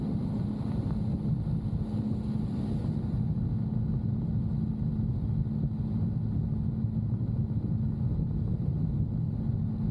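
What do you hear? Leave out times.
A vehicle running at a steady road speed, heard as a continuous engine hum with road and wind noise.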